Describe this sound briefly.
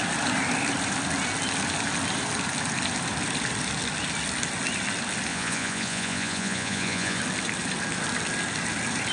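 Steady, even outdoor background noise with no distinct events such as duck calls or splashes.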